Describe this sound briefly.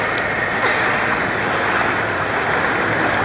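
Swimming pool water sloshing and lapping around a waterproof camera held at the surface, a steady rushing wash of water noise as a child swims close by.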